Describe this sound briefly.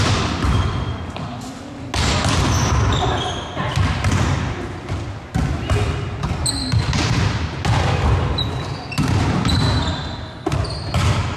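Volleyball being struck again and again in a large sports hall.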